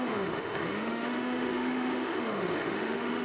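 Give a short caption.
Zunvolt 750-watt mixer grinder motor running, grinding ginger, garlic and spices into a masala paste.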